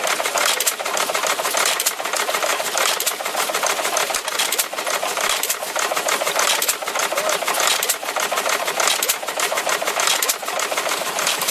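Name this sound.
engine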